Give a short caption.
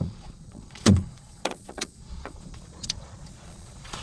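Clicks, knocks and thumps of a landed jack crevalle being held down and handled on the deck of a small boat.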